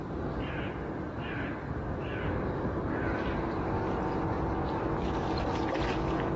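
A crow cawing four times, short calls falling in pitch, a little under a second apart. Near the end come a few sharp clicks and crackles close by.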